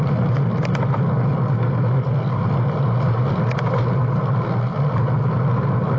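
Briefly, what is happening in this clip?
Steady low rumble of wind and road noise on a bike-mounted camera riding among road cyclists, with a few light clicks.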